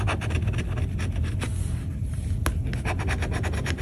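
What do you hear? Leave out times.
Metal bottle opener scratching the latex coating off a paper scratch-off lottery ticket, in runs of rapid strokes broken by short pauses.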